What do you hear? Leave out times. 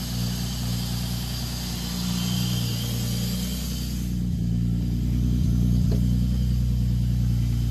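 1997 Toyota Supra's turbocharged inline-six, fitted with a single S366SXE turbo and 3-inch downpipe and exhaust, idling steadily after a cold start.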